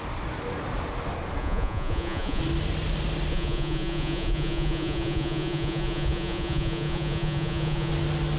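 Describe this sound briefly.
Wind buffeting the microphone.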